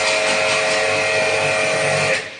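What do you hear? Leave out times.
Electric jet pump (pressure washer) running and spraying a jet of water into a split AC indoor unit: a steady hiss over the pump's motor whine.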